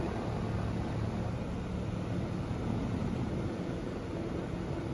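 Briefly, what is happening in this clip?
Light seaplane's propeller engine droning steadily in flight, with rushing air.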